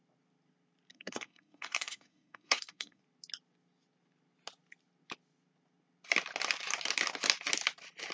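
Crinkling of a plastic Skittles bag and the chewing of the candy, in short bursts over the first few seconds and a longer stretch of rustling near the end.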